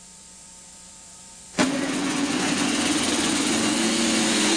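Low hum and hiss for about two seconds. Then a super stock pulling tractor's turbocharged diesel engine cuts in suddenly, running with a steady drone, and from about the middle a high turbo whine rises in pitch.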